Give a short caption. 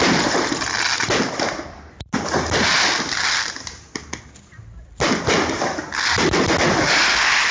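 Fireworks going off: dense crackling and bangs in several long spells, broken by short lulls.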